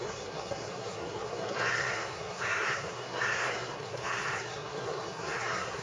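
A crow cawing five times in a row, starting about a second in, each caw short and harsh.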